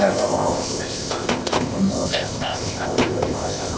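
Scattered voices of onlookers over the steady hiss of HO slot cars running on the track, with three sharp clicks, the last and loudest about three seconds in.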